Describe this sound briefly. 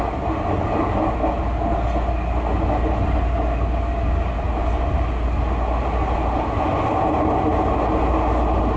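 Interior running sound of a Tokyu 5000-series electric train: a steady low rumble of wheels and running gear with a steady tone from the drive, and faint rail clicks in the latter part.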